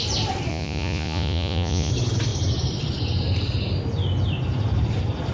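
A small songbird singing: a quick run of high chirps that each drop in pitch at the start, a long high trill in the middle that sinks slowly, and two more falling chirps near the end, over a steady low hum.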